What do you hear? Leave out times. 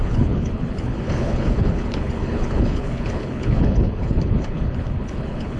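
Steady rumbling wind noise buffeting the microphone, from strong tornado-driven winds, with a few faint ticks.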